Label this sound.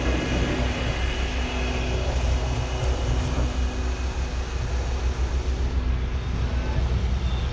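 diesel engine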